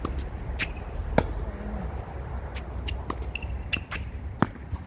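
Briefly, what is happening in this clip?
Tennis balls struck by rackets and bouncing on court: a string of sharp knocks of varying loudness at uneven intervals, with a couple of short high squeaks, over a low steady rumble.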